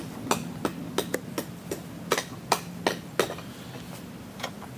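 Burning charcoal in a clay brazier crackling: a run of sharp, irregular clicks and pops, about three a second at first and sparser after about three and a half seconds in.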